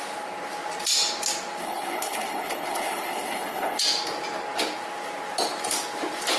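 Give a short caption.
Irregular clicks and clanks of vise grips (locking pliers) being worked onto the coolant hose clamp of a VW 1.8T engine.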